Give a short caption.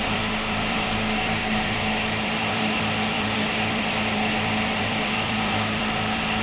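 Steady hum and hiss with no other events: the background noise of an old 1950 film soundtrack between passages of narration.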